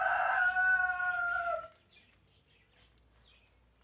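A rooster crowing: one long held call that sinks a little in pitch and stops about two seconds in.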